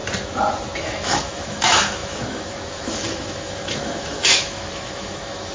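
Hand-work noise while fitting wallpaper at the base of a sink: a few faint ticks, then two sharp clicks, about one and a half seconds in and again about four seconds in, over a faint steady hum.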